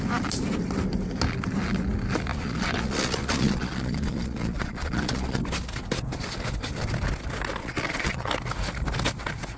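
Plastic caravan locker door being prised apart by hand and with a small tool, its panel held in with silicone: scattered sharp clicks and creaks with some scraping, over a low outdoor rumble.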